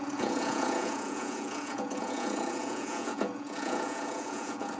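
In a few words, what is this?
wood lathe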